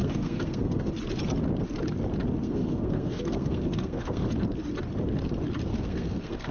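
Mountain bike ridden over a bumpy dirt singletrack: a steady low rush of wind and tyre rumble on the microphone, with frequent small clicks and rattles from the bike jolting over the ground.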